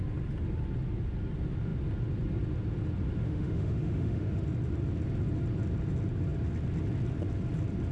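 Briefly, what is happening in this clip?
Steady low rumble inside the cabin of a Boeing 777 rolling out on the runway after landing, its GE90 engines at idle and the wheels running on the pavement.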